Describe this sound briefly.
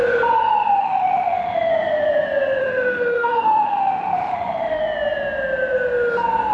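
Small Mercedes fire engine pulling out, its engine running and revving.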